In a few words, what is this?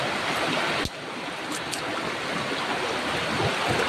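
machete, river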